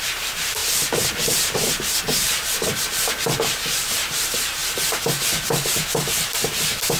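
A whiteboard being wiped clean with a cloth: a steady rubbing swish broken by short, irregular squeaks and knocks as the cloth drags over the board.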